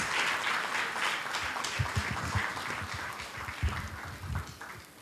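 Audience applause: many people clapping, dying away over about five seconds.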